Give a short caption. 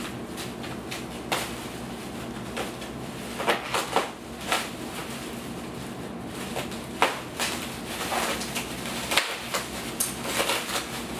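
Bubble wrap being cut with scissors and pulled apart by hand.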